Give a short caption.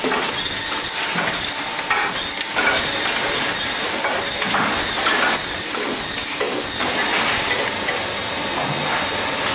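Braher Medoc table band saw running and cutting through fish.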